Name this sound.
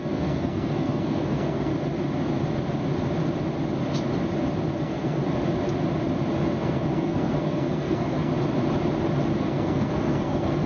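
airplane cabin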